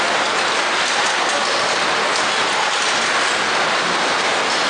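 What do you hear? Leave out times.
Steady din of a car assembly plant's machinery: a constant hiss with faint scattered clicks and clatter.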